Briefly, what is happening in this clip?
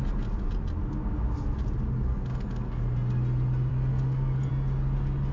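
Porsche Cayman GTS 4.0's naturally aspirated 4-litre flat-six running while driving.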